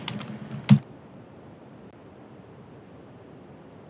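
Computer keyboard keystrokes: a few quick clicks in the first second, the last one the loudest, then a faint steady hiss of room tone.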